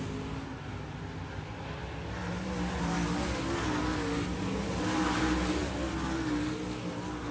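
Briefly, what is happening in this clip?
Dirt late model race cars' V8 engines running at moderate, wavering revs. The sound swells and eases as the cars circle the dirt oval.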